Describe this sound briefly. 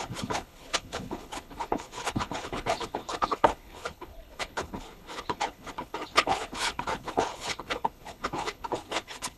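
Steel plastering trowel scraping and spreading joint compound over a plasterboard patch in short, repeated strokes.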